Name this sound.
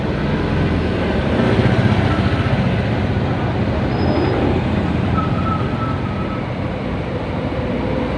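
vehicle engine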